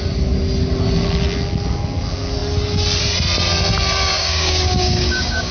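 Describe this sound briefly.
XL Power Specter 520 RC helicopter in flight: a steady hum of rotor and motor whose pitch drifts slowly as it manoeuvres.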